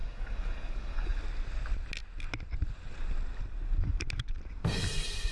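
Surf washing around a camera at water level: a heavy low rumble of water and wind buffeting the microphone, with sharp splashes and knocks from about two seconds in and a wider hiss of spray near the end.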